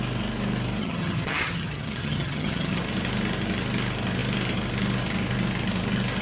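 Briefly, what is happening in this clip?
A small single-cylinder piston air compressor starts up and runs steadily with a regular low pulse, pumping air into a rubber glove.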